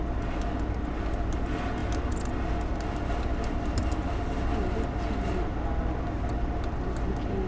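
Computer mouse and keyboard clicks, light and irregular, over a steady low hum of room and computer noise.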